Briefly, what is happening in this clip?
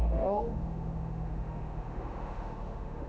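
Vehicle's engine and road noise heard from inside the cab while driving.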